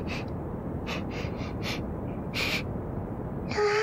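A voice actor's close breathy sounds into a binaural microphone: about seven short, soft breaths or sniffs, then a brief voiced hum about four seconds in.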